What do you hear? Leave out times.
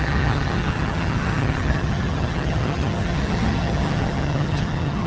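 City street ambience: a steady low rumble of road traffic.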